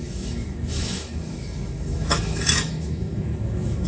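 Two short scraping clinks a few tenths of a second apart, about two seconds in: the head of a long-handled garden tool striking and scraping the ground.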